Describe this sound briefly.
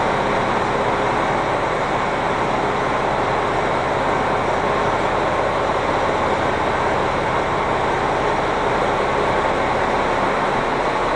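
KiHa 261 series diesel express railcar standing at a platform with its diesel engine idling: a steady engine and machinery hum.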